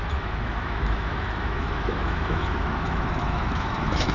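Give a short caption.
Steady outdoor background rumble.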